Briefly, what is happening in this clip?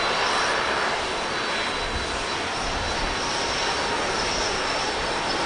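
Airbus A350-900's Rolls-Royce Trent XWB turbofans at takeoff thrust: steady, loud jet noise through the takeoff roll and climb-out.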